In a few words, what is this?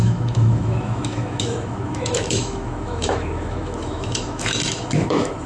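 wire cutters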